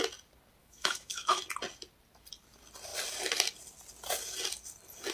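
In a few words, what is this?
ice chewing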